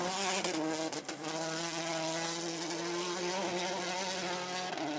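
Citroën DS3 rally car's turbocharged 1.6-litre four-cylinder engine running hard at high revs as the car drives away on gravel, with tyre and gravel noise. The engine holds a steady pitch for most of the time, with a few sharp cracks in the first second or so and a brief dip near the end.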